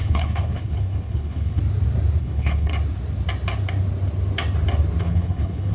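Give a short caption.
A scriber scraping along the panel lines of a plastic model car body shell, heard as short scratchy clicks in several quick clusters, over a steady low hum.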